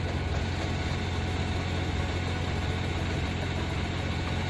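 Tractor diesel engine running steadily at a low, even speed, with no change in pace.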